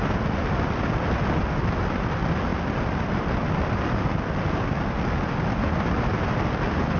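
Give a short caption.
Light single-engine high-wing airplane in level flight: a loud, steady, even noise of engine, propeller and rushing air, with no change throughout.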